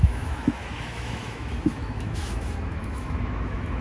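A steady low rumble of background noise, with three short soft knocks in the first two seconds, the loudest right at the start.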